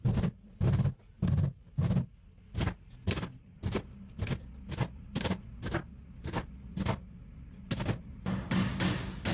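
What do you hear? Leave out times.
Hammer tapping small nails into the back panel of a flat-pack IKEA Knoxhult cabinet.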